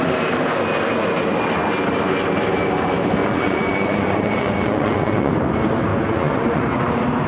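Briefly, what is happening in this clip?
Airbus A320's twin turbofan engines at climb power just after take-off, passing overhead: a loud, steady jet roar with a high whine that slowly falls in pitch as the airliner passes and moves away.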